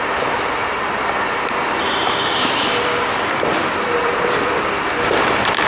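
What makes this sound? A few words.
bird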